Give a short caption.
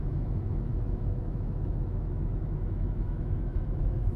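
Car driving along a town street, heard from inside the cabin: a steady low rumble of engine and tyre noise.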